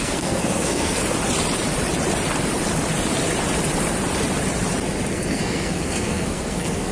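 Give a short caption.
Fast, turbulent river water rushing below a barrage's gates: a steady noise of moving water.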